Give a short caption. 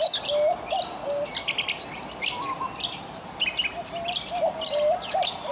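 Dawn chorus of native Australian birds, many chirping and calling at once with quick high notes.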